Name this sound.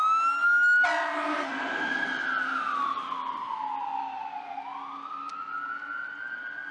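fire engine siren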